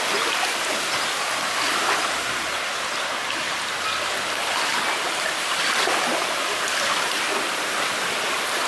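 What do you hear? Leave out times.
Small wind-driven waves lapping and splashing at the lake shore: a steady wash of water with scattered small splashes.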